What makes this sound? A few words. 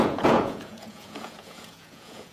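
sewer camera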